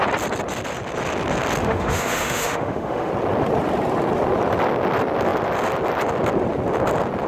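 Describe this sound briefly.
Wind rushing over the microphone of a phone on a moving motor scooter, mixed with the scooter's running and road noise.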